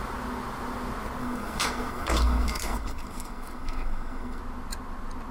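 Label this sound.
hand tools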